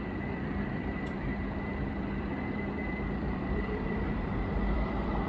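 Steady trackside background noise beside an electrified railway line, with a faint steady high tone and a low hum; a low rumble grows louder near the end.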